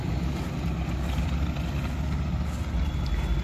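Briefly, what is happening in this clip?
Off-road four-wheel-drive vehicle's engine running steadily as it drives over rough track.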